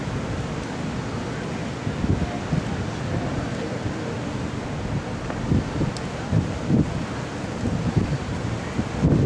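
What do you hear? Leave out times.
Heavy storm surf breaking and rushing, with wind buffeting the microphone.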